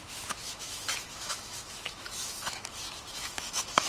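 Hands turning and working at a small cardboard cube box to open it: faint rubbing of cardboard with scattered light clicks and taps, and one sharper click near the end.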